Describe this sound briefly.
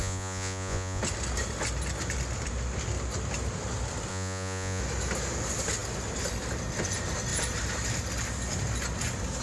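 Passenger rail cars rolling past, steel wheels rumbling and clicking over the rail joints.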